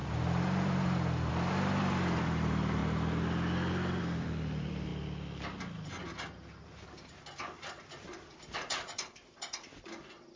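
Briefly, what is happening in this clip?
Car engine accelerating away.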